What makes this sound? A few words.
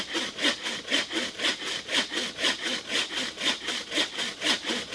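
buck saw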